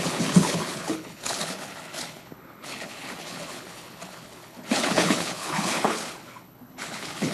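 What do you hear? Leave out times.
Packing peanuts rustling and squeaking in a cardboard box as a ferret burrows and thrashes through them.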